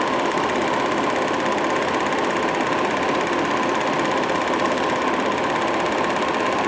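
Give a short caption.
Home-movie film projector running: a steady, even mechanical whir and clatter with a constant hum.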